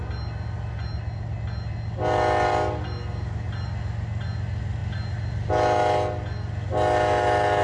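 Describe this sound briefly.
BNSF diesel freight locomotives sounding their air horn for a grade crossing: a long blast, two short ones.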